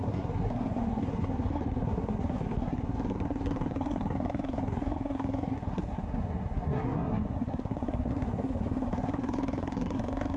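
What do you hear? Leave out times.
Engine of a small off-road motor vehicle running steadily under way on a dirt forest track.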